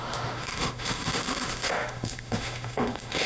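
Box cutter blade drawn along the gutter of an old hardcover book, slicing through the paper where the pages meet the spine: irregular rasping scrapes with a few sharper strokes.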